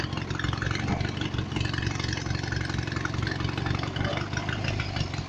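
Riding lawn mower's small engine running at a steady pitch under load while climbing a hill, driving a belt-driven alternator; the governor holds the revs, with no noticeable power loss.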